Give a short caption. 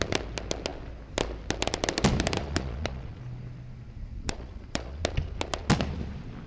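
Fireworks display.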